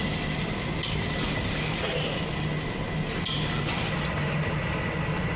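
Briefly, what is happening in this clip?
Sardines in chili sauce simmering in a wok over a steady low hum, with three light clicks of a metal spatula against the pan.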